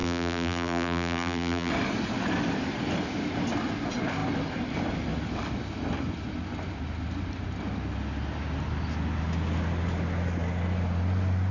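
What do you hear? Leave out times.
ALCO RS-1 diesel locomotive and its train passing close by, the wheels clacking over the rail joints and the engine running.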